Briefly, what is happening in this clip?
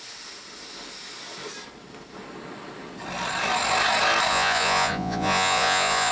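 A handheld gas torch's flame hissing steadily.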